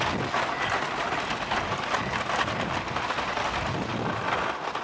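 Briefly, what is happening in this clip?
Wooden roller coaster train running at speed along the track, its wheels clattering over the rails in a loud, continuous rumble, heard from the front seat with wind on the microphone.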